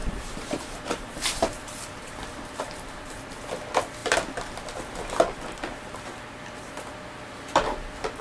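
Cardboard hobby boxes being picked up, shuffled and set down on a tabletop: a scattered run of light knocks and taps with faint rustling between them.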